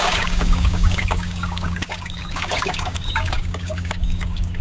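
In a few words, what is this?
water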